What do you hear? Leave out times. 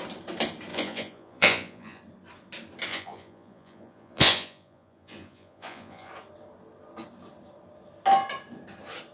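Stainless steel tiffin boxes and lids clinking and knocking together, with a serving spoon tapping a steel pot.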